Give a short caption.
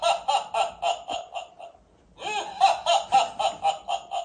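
Action Kamen character alarm clock playing its alarm: a recorded voice laughing 'ha-ha-ha-ha' in three bouts of quick, even laughs with short pauses between them.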